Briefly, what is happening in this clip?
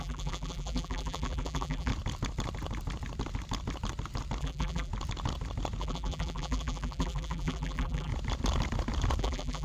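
Small electric motor turning a miniature concrete-mixer drum, running steadily with a dense, rapid rattle.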